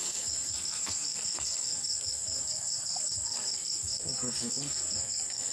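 Night insect chorus, crickets chirping: a steady high trill with a pulsed chirp beneath it, about five pulses a second. A couple of sharp clicks stand out early on.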